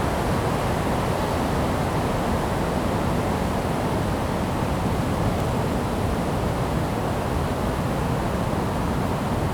Soundscapes > Urban
Windy City Park at Night
Late night in lightly snowy park. 2ch surround. #0:04 tree squeaking #0:09 wood clanking #0:15 wind clipping #0:30 something metal squeaking, probably a sign or maybe a gate, going on up until #1:04 and again around #1:20 #0:35 something driving past in the distance, perhaps a train? #1:04 more wind, more mic clipping or moving something very close to the mic #1:28 something clicking, perhaps melting snow landing near mic? #1:44 plane? #1:49 far s-bahn train departing?